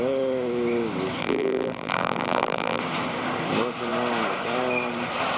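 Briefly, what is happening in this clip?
An excavator with a grapple working a heap of demolition scrap steel: steady machine noise with scattered metallic knocks. Short stretches of indistinct talk come and go.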